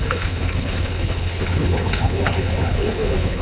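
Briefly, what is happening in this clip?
Egg masala frying on a hot flat griddle pan with a steady sizzle. A metal spatula scrapes and taps sharply against the pan several times as the egg is turned and pressed.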